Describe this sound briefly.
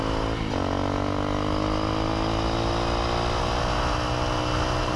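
Honda CRF230F's single-cylinder four-stroke engine pulling hard.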